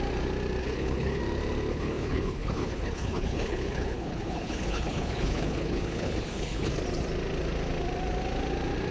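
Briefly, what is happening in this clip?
Go-kart engine heard from on board the kart.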